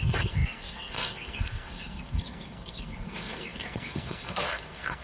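A bulldog rolling and wriggling on its back in long grass, with irregular rustling of the grass and the dog's own short snuffling noises.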